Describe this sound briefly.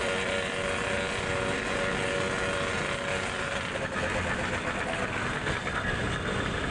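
Small 63cc gas scooter engine running while riding.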